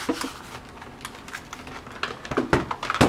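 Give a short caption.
Handling noise from a USB cable and a small plastic monitor: scattered light clicks and knocks with brief rustling, as the cable is plugged into a netbook's USB port and the sliding monitor is moved about.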